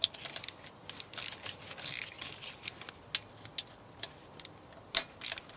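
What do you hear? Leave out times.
Socket ratchet wrench clicking in quick runs while undoing 10 mm bracket bolts, with short pauses between runs.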